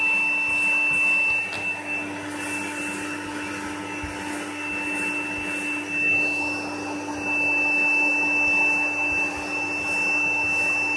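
Vacuum cleaner running steadily: a high motor whine over the rush of air sucked through its hose into a homemade plastic-box cyclone separator.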